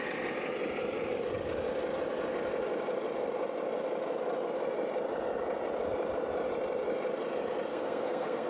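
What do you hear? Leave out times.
Scale RC trucks crawling along under load, a steady whine of motors and gears that drifts up and down in pitch with the throttle.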